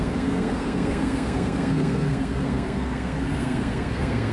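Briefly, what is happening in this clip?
Steady low rumble of urban road traffic.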